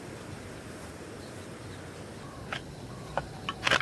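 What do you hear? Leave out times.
Steady outdoor background noise.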